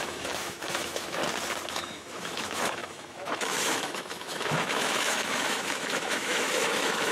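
Bag of perlite rustling and crinkling in irregular bursts as perlite is scooped out into a bucket.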